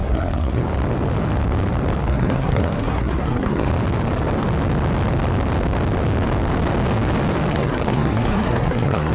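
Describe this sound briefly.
Wind rushing and buffeting over the microphone of a moving motorcycle, with the Yamaha R15M's single-cylinder engine running steadily underneath at riding speed.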